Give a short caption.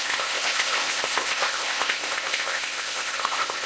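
Hot frying oil sizzling loudly as a batch of vegetable slices is dropped into the pan.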